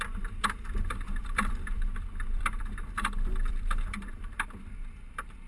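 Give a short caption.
A race car running at speed, heard through a camera mounted on the outside of its body: a heavy low rumble of wind on the microphone and road noise, broken by many sharp clicks.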